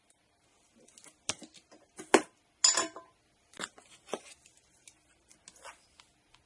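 Hand tools and a reel of solder being set down and picked up on a workbench: a series of short knocks and clicks starting about a second in, the loudest about two and a half seconds in.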